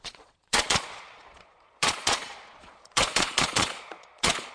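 Pistol-caliber carbine fired rapidly at several targets: about nine sharp shots, mostly in quick pairs with short pauses between the pairs, each shot leaving a brief ringing tail.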